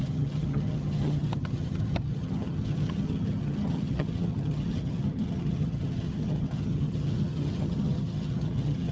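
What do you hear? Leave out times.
Rain and wet tyre noise heard from inside a moving car's cabin on a wet freeway: a steady hiss of rain and spray over a constant low road rumble, with fine drop clicks throughout.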